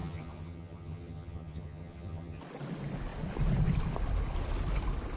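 Sea water washing and lapping against the rocks of a stone jetty, with wind rumbling on the microphone from about three seconds in.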